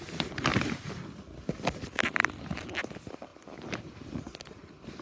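Rustling and scratching on a fabric cat bed, with irregular clicks and a quick run of scraping strokes about two seconds in, as things move about in the bed.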